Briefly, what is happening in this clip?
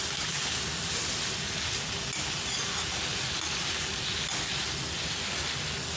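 Cauliflower, potato, peas and onion sizzling in mustard oil in a steel kadhai, stirred gently with a perforated steel spoon. The steady frying hiss is broken by a few sharp clicks of the spoon against the pan.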